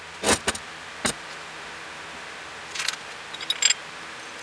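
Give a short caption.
Scattered clinks, knocks and scrapes of steel parts being handled on a steel workbench: a steel mounting plate, bolts and nuts being fitted to the base of an anvil. A faint steady hum runs underneath.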